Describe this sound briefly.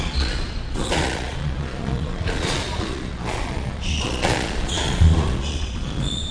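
Squash rally: repeated sharp impacts of the ball off rackets and the court walls, irregularly spaced, in a large echoing hall.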